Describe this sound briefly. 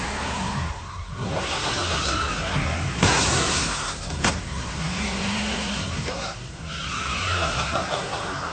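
A man wails and yells in panic, his voice rising and falling without clear words, as a car spins and skids around him with tyre squeals and loud rushing swooshes.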